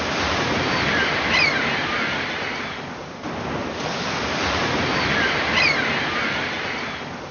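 Ocean surf: two waves wash in and draw back, each with a short high cry over it, the second fading out near the end.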